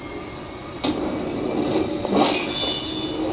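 Action film trailer soundtrack with no dialogue: a steady noisy rumble, a sudden hit about half a second in, then louder noisy effects sound.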